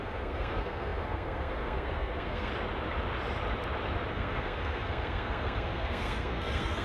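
Steam train led by Victorian Railways Y class locomotive Y112 working towards the camera, its exhaust making a steady, dense roar over a heavy low rumble.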